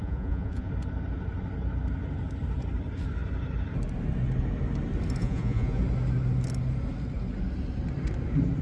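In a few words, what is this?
torque wrench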